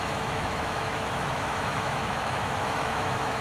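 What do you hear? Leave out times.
Claas Lexion 760 tracked combine harvester cutting and threshing wheat, its engine and machinery running in a steady drone.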